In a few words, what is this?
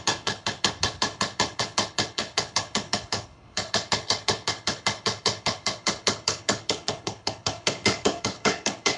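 sieve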